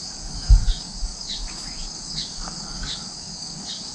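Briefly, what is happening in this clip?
Insects chirring steadily in a high continuous drone.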